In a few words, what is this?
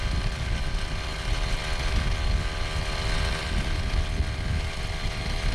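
two-stroke engine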